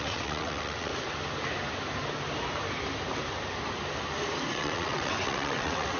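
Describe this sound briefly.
Steady low hum of a tram with the wash of city street noise around it.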